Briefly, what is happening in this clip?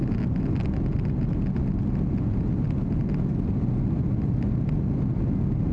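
Jet airliner cabin noise by the wing: the engines run with a steady low hum and rumble as the plane rolls along on the ground.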